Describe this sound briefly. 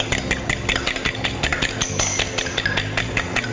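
Egg being beaten with a fork in a ceramic bowl.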